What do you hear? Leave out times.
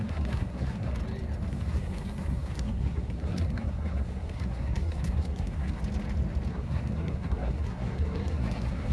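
Steady low rumble of a moving vehicle, with wind buffeting the microphone.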